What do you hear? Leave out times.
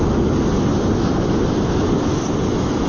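Shallow ocean surf washing up the beach with wind on the microphone: a steady, loud low rush.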